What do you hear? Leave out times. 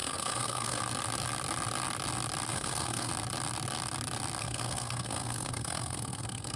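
A caster wheel on a wooden stand, used as a prize wheel, is spun hard by hand. It gives a steady whirring rumble on its axle that starts suddenly with the push and slowly fades as the wheel loses speed.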